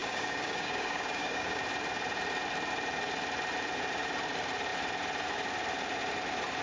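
Ice plant's reciprocating refrigeration compressor running steadily: a loud, dense mechanical rattle with a few steady high tones held above it.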